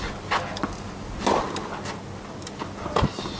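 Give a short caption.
Tennis ball bounced and struck with racket strings.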